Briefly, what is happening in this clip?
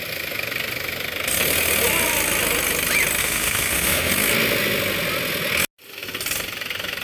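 Mahindra tractor's diesel engine running steadily under load as it hauls a trailer loaded with soil.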